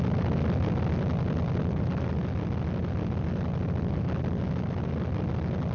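Aircraft engines droning steadily, a dense, even low rumble, on the soundtrack of airship flight footage.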